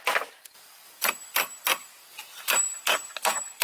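Claw hammer driving nails into wooden poles: sharp taps in short groups, two, then three, then four.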